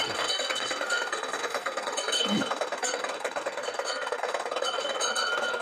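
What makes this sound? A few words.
temple bell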